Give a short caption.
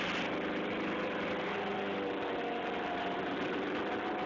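A fishing boat's engine running steadily under way, heard loud from inside the wheelhouse, its pitch dipping and rising slightly a few times.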